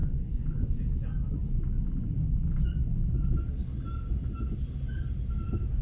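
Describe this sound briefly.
Inside a Mugunghwa passenger car: a steady low hum fills the car.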